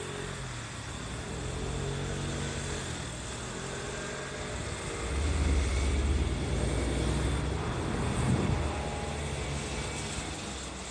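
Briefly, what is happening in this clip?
Keihan electric train running slowly over the pointwork.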